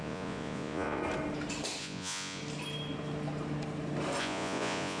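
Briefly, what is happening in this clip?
Plastic push-pin retainer clips on an Opel Astra H's front panel cover being prised out with a small pry tool: scattered clicks and scrapes.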